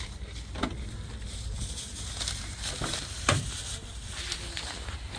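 A few scattered footsteps crunching on gravel over a low rumble of wind on the microphone.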